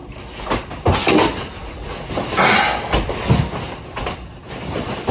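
A few knocks and a cloth rustle: a lab coat being taken off and hung on a closet door, with a clipboard set down. The loudest knock comes about a second in, the rustle around two and a half seconds in.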